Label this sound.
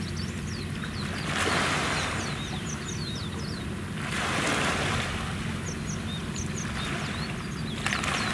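waves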